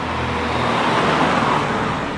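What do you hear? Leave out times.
A car passing close by on the street.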